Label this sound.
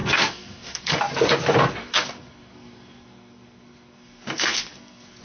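jigsaw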